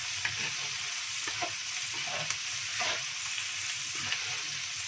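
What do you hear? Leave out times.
Shallots and petai beans stir-frying in oil in a non-stick wok with a steady sizzle while they cook down to wilt.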